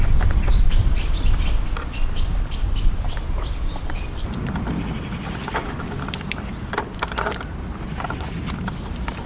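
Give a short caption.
Small birds chirping with short high calls, over scattered clicks and rustles of cable bundles being handled.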